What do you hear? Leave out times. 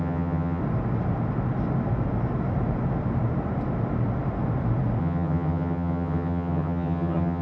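Steady noise of a jet airliner's engines and rushing air heard inside the cabin in flight, with a strong low hum.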